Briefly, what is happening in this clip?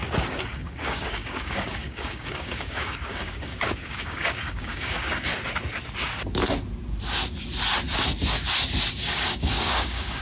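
A soft fleece cloth rubbing hard on a desktop in quick back-and-forth strokes, scrubbing at a mark stuck on the surface.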